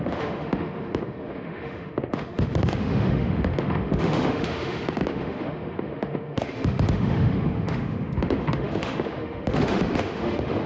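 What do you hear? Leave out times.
Many fireworks going off at once.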